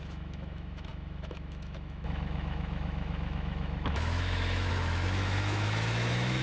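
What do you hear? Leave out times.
Diesel engine running at a steady low idle.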